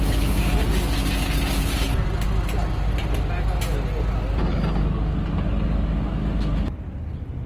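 Rally service-park background noise: a steady mechanical hum and hiss with a few sharp clicks and faint voices. It drops suddenly to a quieter hum about six and a half seconds in.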